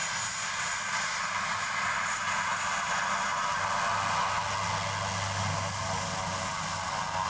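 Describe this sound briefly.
Cessna 208 Grand Caravan's PT6A turboprop engine and propeller running as the aircraft taxis past, with a high turbine whine over the propeller noise.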